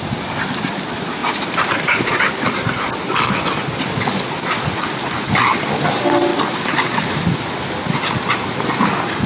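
An Alaskan malamute and an American Staffordshire terrier play-fighting: panting, scuffling and short thuds as they tussle on grass, with a short whine about six seconds in.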